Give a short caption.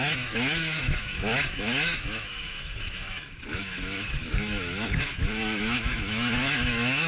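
Husaberg TE125 two-stroke enduro motorcycle ridden hard, the engine revving up and falling back over and over as the rider works the throttle and gears, with frequent knocks and rattles from the bike over rough ground.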